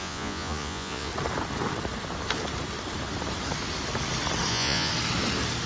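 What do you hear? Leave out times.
Steady road and engine noise of a car driving through city traffic.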